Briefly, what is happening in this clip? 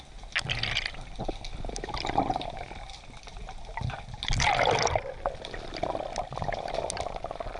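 Underwater water noise around a dive camera.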